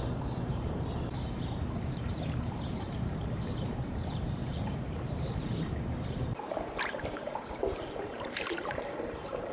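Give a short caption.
Swimming-pool water.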